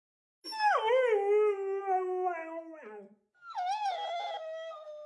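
A husky-type dog gives one long howl that starts high, wavers and settles into a held tone; after a short gap a mimicking cactus toy plays the howl back at a higher pitch, with the same shape.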